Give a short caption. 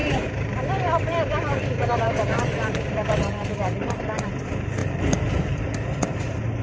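A vehicle engine running with a steady low hum, while people talk in the background.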